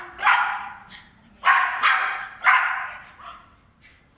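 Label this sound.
dog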